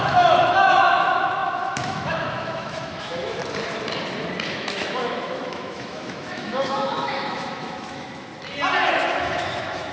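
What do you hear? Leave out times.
Raised voices of players and onlookers calling out during an indoor futsal match, with occasional sharp thuds of the ball being kicked and bouncing on the hard court.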